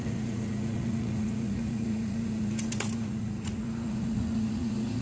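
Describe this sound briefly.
A motor running with a steady, even-pitched hum.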